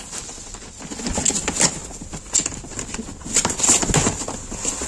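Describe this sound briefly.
Domestic pigeons fighting in a cardboard nest box.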